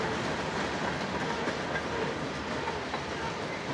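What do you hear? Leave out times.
Diesel freight locomotive HESR 701 sounding its multi-chime air horn in long blasts as it approaches the crossing.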